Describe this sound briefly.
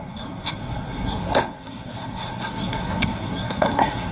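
Meat cleaver chopping raw chicken on a thick round wooden chopping block.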